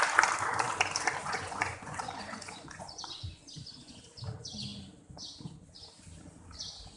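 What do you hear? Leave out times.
Audience applauding.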